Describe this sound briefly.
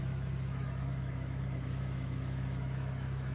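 Side-by-side ATV's engine running steadily as it drives along a dirt trail, heard from inside the open cab.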